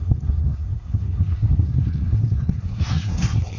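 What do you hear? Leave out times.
Wind buffeting the microphone.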